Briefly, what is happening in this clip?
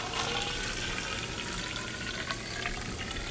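Water glugging faintly out of a plastic bottle into a hollow bull kelp stalk. The pitch rises steadily as the kelp tube fills.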